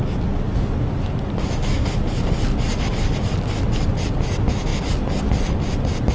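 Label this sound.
paintbrush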